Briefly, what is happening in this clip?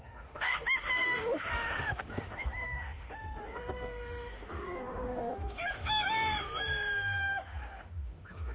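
Gamefowl roosters crowing again and again, with chickens clucking between the crows.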